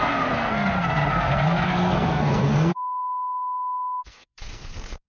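Drift cars sliding in tandem: tyres squealing over engine sound whose pitch falls and then wavers. About two and a half seconds in it cuts to a steady test-pattern beep, followed by short bursts of static with gaps.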